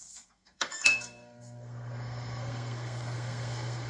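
Microwave oven started from its push-button panel: a click, then a short high beep about half a second in. The oven then starts running with a steady low hum that holds to the end.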